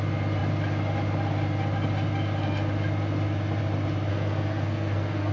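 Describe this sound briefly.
Bulldozer's diesel engine running steadily under load.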